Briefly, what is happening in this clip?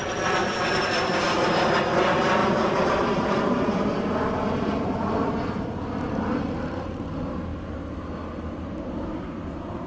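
Cessna Citation X business jet climbing out overhead after takeoff.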